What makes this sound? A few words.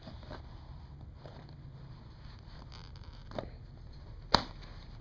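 cardboard box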